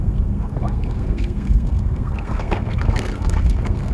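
Water splashing and lapping at the side of a boat as a musky is held by the tail at the surface to revive it, over low wind rumble on the microphone. The small splashes grow busier about halfway through.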